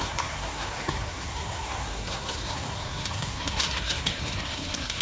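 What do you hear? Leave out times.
LGB G-scale draisine model running along garden railway track, its small electric motor whirring and its wheels clicking sharply over the rail.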